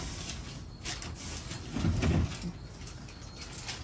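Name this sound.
ambience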